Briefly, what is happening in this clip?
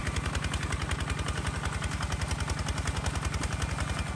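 Kubota ZT155 DI single-cylinder diesel on a walking tractor running hard with a rapid, even exhaust beat, its cage wheels churning deep mud.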